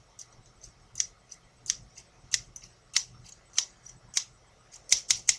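A pair of scissors with blue handles snipping open and shut, the blades clicking sharply about once every half second or so, then four quick snips in a row near the end.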